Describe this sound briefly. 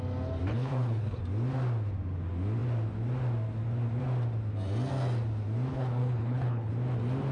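1300cc stock car engine heard from onboard at full race pace.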